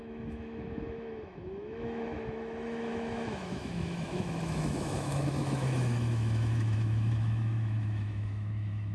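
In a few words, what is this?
side-by-side engine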